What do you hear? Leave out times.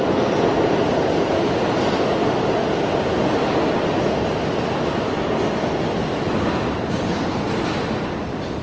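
New York City subway train noise on the platform.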